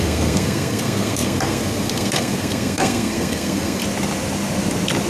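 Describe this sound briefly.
Eating sounds: fried noodles being chewed, with a few sharp clicks of wooden chopsticks against a metal tray scattered through, over a steady low hum.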